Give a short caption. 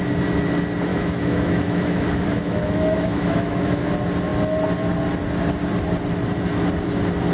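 Steady electrical hum of a Metro-North M7A electric multiple-unit train.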